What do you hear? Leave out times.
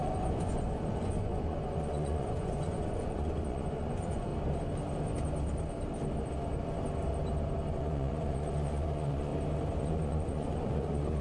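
Cabin sound of a 2016 Gillig BRT bus with a Cummins Westport natural-gas engine and Allison B400R transmission cruising at freeway speed: a steady engine drone and road rumble.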